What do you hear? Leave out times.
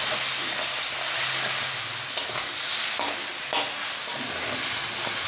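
Potatoes and spice paste sizzling in a kadai while being stirred with a spatula.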